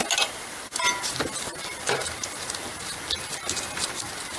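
Metal hand tools clicking and clinking against a car's front brake caliper as its bolts are fitted. There are scattered light clicks, with the loudest clink about two seconds in.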